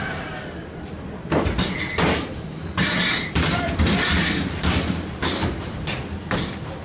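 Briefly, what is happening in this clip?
Basketballs hitting the backboard and hoop of an arcade basketball machine in a quick, irregular string of thuds and knocks.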